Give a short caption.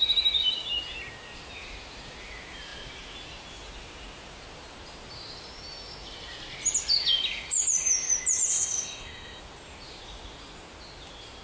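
A bird singing in several bursts of high chirps that slide downward in pitch, over a steady hiss.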